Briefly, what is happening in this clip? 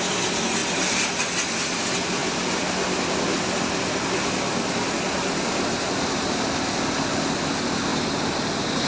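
Tractor-driven paddy thresher running steadily while threshing rice, the tractor engine and the thresher drum making a continuous mechanical hum.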